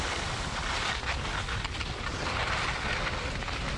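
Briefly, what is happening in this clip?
Wind rushing and buffeting over a GoPro's microphone as a skier runs downhill, with skis hissing over groomed snow.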